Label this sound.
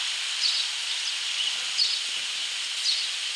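barn swallow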